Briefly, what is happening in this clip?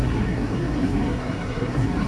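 Elevator car travelling between floors: a steady low rumble.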